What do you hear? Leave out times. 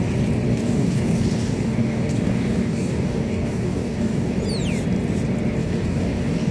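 A steady low hum and rumble at an even level, with a few faint, brief bird calls now and then.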